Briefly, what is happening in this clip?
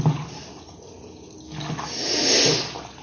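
Wet squelching of raw meat being kneaded and squeezed by hand with its spice marinade in a steel bowl, in short irregular bursts.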